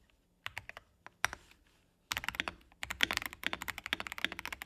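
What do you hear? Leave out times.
Steady, fast typing on a Vortex PC66 mechanical keyboard with Dareu Blue switches and MT3 Black Panther keycaps: dense runs of key clacks, broken by a few short pauses.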